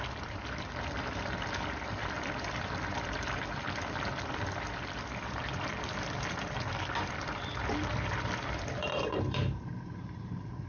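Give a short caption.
Cauliflower, potato and eggplant curry simmering in a pan, a steady bubbling hiss with the odd spatula tap or scrape.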